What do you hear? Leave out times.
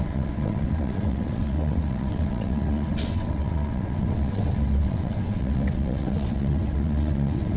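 Cabin running noise of an Elizabeth line Class 345 electric train at speed: a steady low rumble with faint steady tones.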